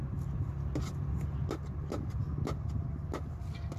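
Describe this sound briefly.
Kitchen knife chopping celery stalks on a cutting board: sharp, irregular knocks, some in quick runs, mostly in the first two-thirds. A low steady rumble runs underneath.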